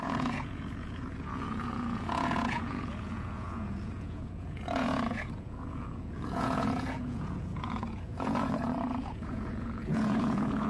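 American bison bellowing: a series of deep, drawn-out roars, one after another, over a steady low rumble.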